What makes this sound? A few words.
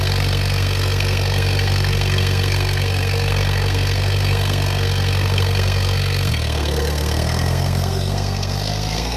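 tractor engine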